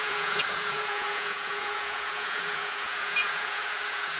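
Rotary-tool spindle of a DIY CNC machine running steadily at speed, a constant whine over a hiss, with a few faint ticks.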